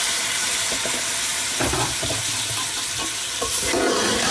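Keema and potatoes sizzling in an aluminium pot just after half a cup of water has gone in. A metal ladle stirs and scrapes against the pot from about two seconds in, loudest near the end.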